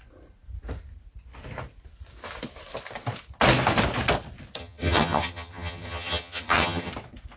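Three sharp, heavy strikes about a second and a half apart, starting about three and a half seconds in, after a few faint clicks.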